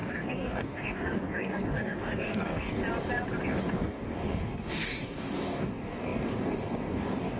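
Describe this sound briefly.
CHEPE passenger train heard from on board, its wheels running on the rails with a steady, loud rumble while it crosses a steel bridge.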